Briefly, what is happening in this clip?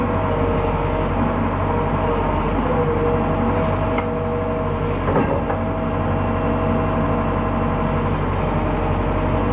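Liebherr R911B tracked hydraulic excavator working: its diesel engine runs steadily with a whine that wavers in pitch as the boom and bucket move, and a few sharp knocks as the bucket digs.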